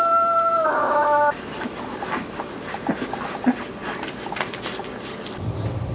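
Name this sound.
dog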